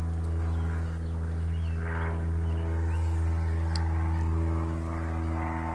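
A steady low hum with even, unchanging overtones, like a motor or machine running at a constant speed.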